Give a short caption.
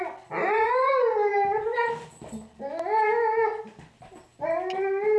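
Dog making long, drawn-out whining howls.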